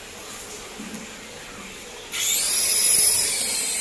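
The small single electric motor of a cheap infrared hand-sensing toy helicopter spinning up suddenly about two seconds in: a high-pitched whine that rises and then holds as the helicopter lifts off by itself, set off by its infrared sensor sensing the hand below it.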